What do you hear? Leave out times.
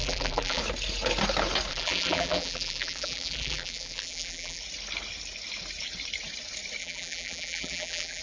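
Tap water running steadily into a basin while dishes are washed by hand.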